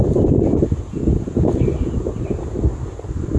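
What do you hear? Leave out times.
Wind buffeting the microphone outdoors.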